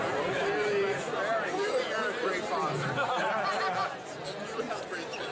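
Crowd chatter: many people talking at once, with overlapping voices and no single clear speaker.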